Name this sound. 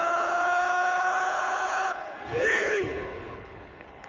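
person yelling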